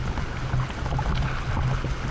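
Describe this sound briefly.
Sea water sloshing and splashing around a camera at the surface, with irregular splashes from swimming strokes close by. A steady low hum runs underneath.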